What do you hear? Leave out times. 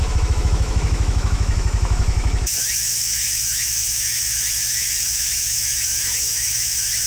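Honda CT125 Hunter Cub's single-cylinder engine running while riding, heard as a loud low rumble mixed with noise.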